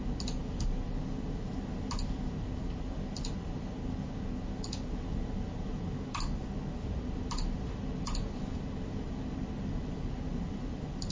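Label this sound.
clicks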